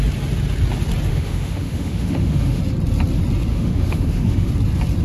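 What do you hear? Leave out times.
Heavy rain pelting a moving car's windshield and roof, heard from inside the cabin, over the low rumble of tyres on the wet road.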